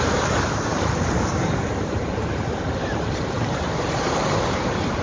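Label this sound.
sea waves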